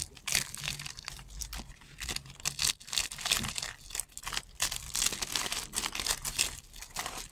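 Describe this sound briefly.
Dry bar soap crushed and crumbled by hand: a dense run of small crunches and crackles as brittle soap flakes and chunks break apart between the fingers.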